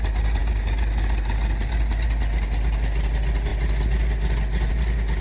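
1971 Dodge Challenger R/T's V8 engine idling with a steady low rumble.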